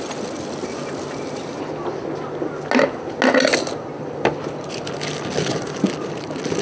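Coins dropped through the slot of a wooden omikuji (fortune) box, striking with two sharp clinks about half a second apart, the second ringing briefly. After them come small clicks and faint rustling as a hand rummages through the paper fortune slips inside.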